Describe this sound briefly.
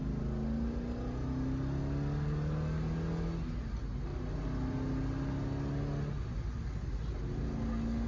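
Alfa Romeo Montreal's 2.6-litre quad-cam V8 pulling under acceleration, heard from inside the cabin.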